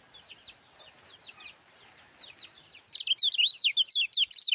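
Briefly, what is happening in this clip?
Common iora (kecial kuning) singing.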